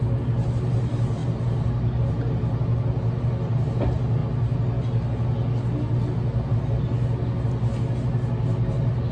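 A steady low hum with a faint hiss above it and a faint click about four seconds in.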